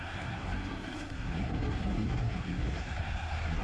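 Engine of a sugarcane grab loader running steadily as it works its arm, with a couple of short faint whines.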